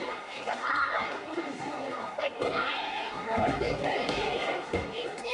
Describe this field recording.
Cour de récréation de l'école d'Irai, Zoom H6, micros Neumann